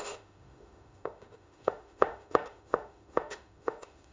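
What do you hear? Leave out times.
Kitchen knife slicing tomato into strips on a cutting board.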